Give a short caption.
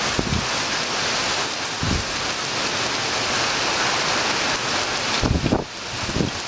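Heavy summer-storm rain falling steadily on garden foliage.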